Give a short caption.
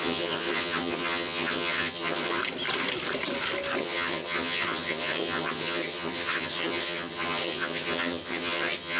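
Cow being milked by hand: milk squirting into a steel bucket in a steady run of short strokes, one after another.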